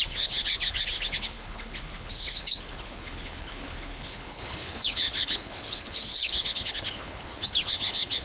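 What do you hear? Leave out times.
Small songbirds calling and singing: many short high chirps.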